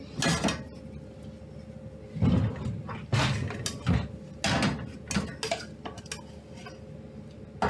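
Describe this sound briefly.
A cooking utensil knocking and scraping against nonstick saucepans while food is scooped out onto a plate.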